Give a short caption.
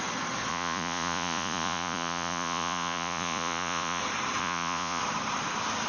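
Kubota combine harvesters' diesel engines and machinery running steadily as they drive, a dense noise with a thin steady whine over it.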